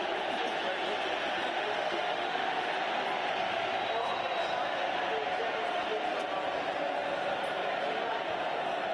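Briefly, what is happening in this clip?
Continuous, loud babble of several men's voices talking over one another.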